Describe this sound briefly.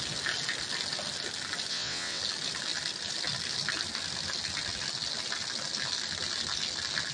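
A stream of rainwater pouring down and splashing onto wet hard ground, a loud steady hiss of splashes.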